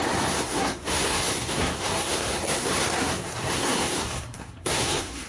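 Rustling of clothing as garments are handled and unfolded, a busy irregular rustle that dies down near the end.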